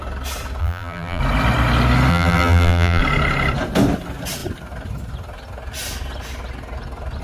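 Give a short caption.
Heavy diesel engines of a bulldozer and dump truck running with a steady low drone.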